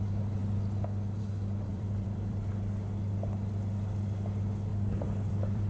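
Steady low electrical hum, with a few faint light clinks.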